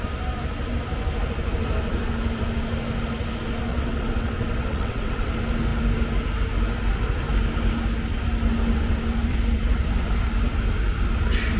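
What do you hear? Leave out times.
Street traffic ambience: a steady low engine hum and rumble from vehicles on the road.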